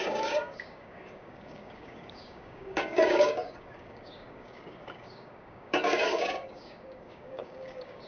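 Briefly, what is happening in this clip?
Brine of salted water and grape vinegar scooped from a basin with a drinking glass and poured over green peppers in a large glass jar.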